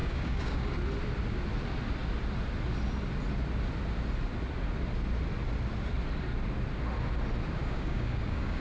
in the Songshan Cultural and Creative Park Gateway, The traffic on the street with the crowd between, Sony PCM D50 + Soundman OKM II
Taipei City, Taiwan, 10 September 2013